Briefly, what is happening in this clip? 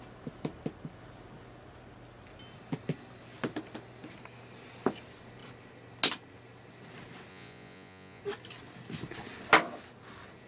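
A cat playing with a teaser wand: irregular clicks, taps and scuffs of its paws and claws on a cardboard scratcher and the floor.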